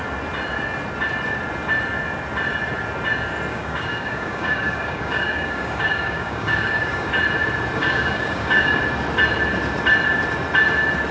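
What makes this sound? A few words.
train bell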